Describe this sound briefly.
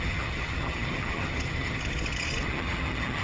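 Walker Bay 10 sailing dinghy under way: faint steady water lapping and gurgling along the small hull, with light wind on the microphone.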